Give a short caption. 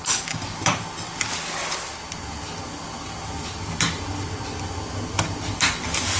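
Irregular sharp clicks and light taps, a dozen or so, from a plastic pry tool and gloved fingers working on a smartphone motherboard as flex-cable connectors are pressed back into their sockets.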